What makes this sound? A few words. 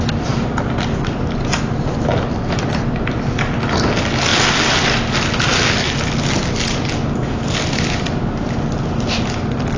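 piping bag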